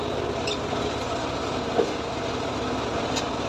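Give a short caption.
Homemade sliding-table circular sawmill running steadily.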